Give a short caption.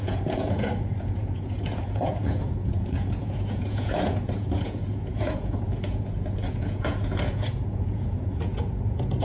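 Cardboard packaging of a guitar cable being opened and handled.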